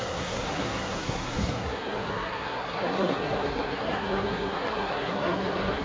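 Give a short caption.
Rio das Almas rushing over rock rapids.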